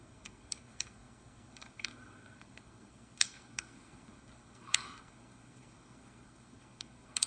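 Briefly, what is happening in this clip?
Small, sharp plastic clicks and taps at irregular moments, about a dozen in all, as a power adapter plug is worked into the tiny port inside a first-generation Arlo camera's battery compartment, over a faint steady hum.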